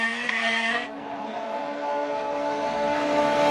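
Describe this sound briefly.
World Rally Car's turbocharged four-cylinder engine at full throttle.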